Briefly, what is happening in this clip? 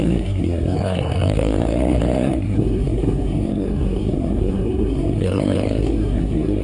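BMW R 1150 GS flat-twin boxer engine running through an FF Fresco aftermarket exhaust, pulling up a loose gravel track. Its note rises and falls a few times as the throttle is worked, with gravel crunching and clattering under the tyres.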